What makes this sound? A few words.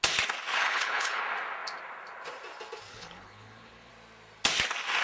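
rifle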